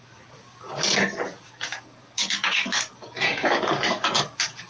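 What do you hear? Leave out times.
Small makeup tools being rummaged through and picked up.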